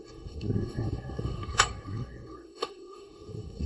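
A rooster crowing faintly, one call starting about a second in and lasting over a second. Under it, handling noise of a spark plug wrench being worked at a chainsaw's plug hole, with one sharp click near the middle.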